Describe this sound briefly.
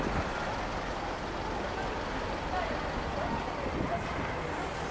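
City street traffic: cars and small trucks running along the road at low speed.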